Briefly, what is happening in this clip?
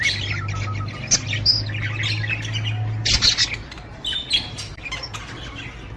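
Budgerigars chattering in quick chirps, squawks and warbles, the kind of budgie chatter played to get a female budgie in the mood to breed.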